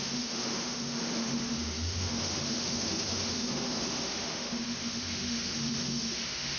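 Several shower heads spraying full force in a tiled shower room: a loud, steady hiss of water with a low droning hum beneath it. The hum deepens from about one and a half to five and a half seconds in.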